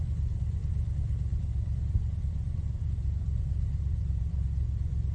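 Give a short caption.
Airboat engine and caged propeller running steadily as the boat travels across open water: a loud, even, deep hum that hardly changes.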